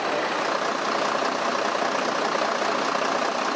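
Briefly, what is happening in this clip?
Fire engines idling: a steady, continuous engine din with no distinct events.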